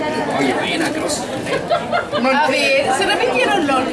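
Only speech: a small group of people chattering over one another, with one voice rising louder in the second half.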